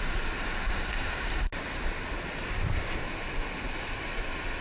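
Ocean surf washing against the shore with wind on the microphone, a steady rushing noise. The sound cuts out for an instant about one and a half seconds in.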